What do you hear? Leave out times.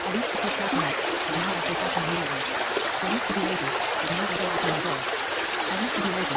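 Steady running-water sound like a stream, used as the masking track of a subliminal, with a faint low voice speaking quiet affirmations buried beneath it throughout.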